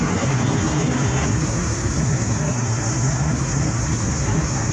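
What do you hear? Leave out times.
Steady low rumble of distant road traffic, with a steady high hiss over it and no distinct events.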